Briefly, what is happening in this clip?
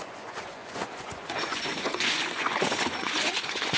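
Scattered footsteps on rocks at a shallow stream, a few sharp clicks over a low hiss.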